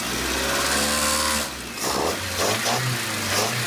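OMC Cobra 3.0-litre GM four-cylinder marine engine revved up and held for over a second, then blipped up and down several times in quick succession. It runs smooth, without knocks or ticks, and its compression is fairly even.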